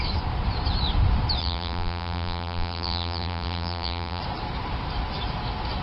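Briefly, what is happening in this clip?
Small garden birds at seed feeders giving many short, high, thin chirps, scattered irregularly, over a steady low background rumble and a faint hum.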